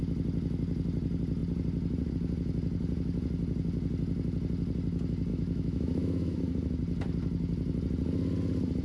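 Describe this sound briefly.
Can-Am Spyder three-wheeled motorcycle's engine idling steadily.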